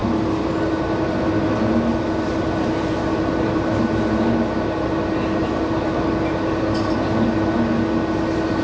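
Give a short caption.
Diesel railcar idling at a standstill, a steady engine hum with one strong low tone.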